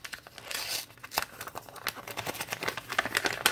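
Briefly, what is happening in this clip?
A thin paper packet being pulled and torn open by hand, the paper crinkling and rustling in quick bursts.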